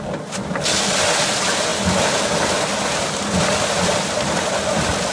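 Small engine-driven rice thresher running with a steady hum. About half a second in, a loud, steady rushing hiss sets in as a bundle of rice stalks is fed into the spinning drum and the grain is beaten off.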